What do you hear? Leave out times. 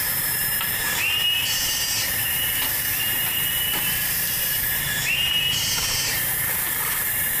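Night-time forest animal chorus.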